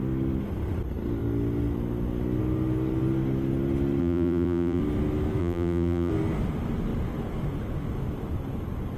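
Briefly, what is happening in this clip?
Vintage Vespa scooter's two-stroke single-cylinder engine running under way, with wind noise on the microphone.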